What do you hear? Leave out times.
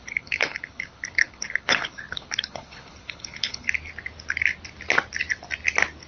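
A cat chewing dry kibble: an irregular run of crisp crunches and small clicks, with a few sharper, louder cracks as pieces break.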